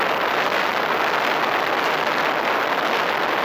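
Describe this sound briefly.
Air rushing over the onboard camera's microphone of a radio-controlled model plane in flight.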